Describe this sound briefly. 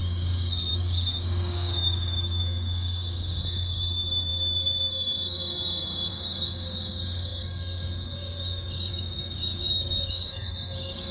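Caltrain commuter train rolling slowly into the station and braking to a stop, giving a steady high-pitched squeal over a low, steady hum.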